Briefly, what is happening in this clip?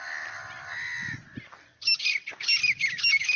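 Repeated short, harsh animal calls, one after another.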